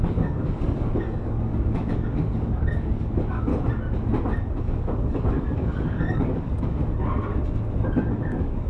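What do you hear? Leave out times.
JR 115 series electric multiple unit rumbling along the track, with rail-joint clicks scattered throughout.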